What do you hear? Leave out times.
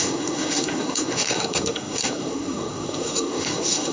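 Fingernails picking and scraping at an adhesive silkscreen transfer: four or five light clicks and ticks over a faint room hum.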